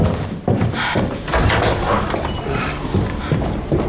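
Hurried footsteps on a hard floor, about two steps a second, with a louder sharp thud about one and a half seconds in, followed by lighter steps.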